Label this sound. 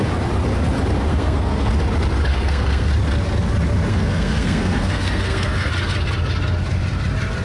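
diesel locomotive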